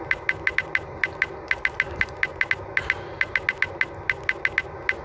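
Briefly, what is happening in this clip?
A phone's on-screen keyboard clicking with each key press as a search is typed.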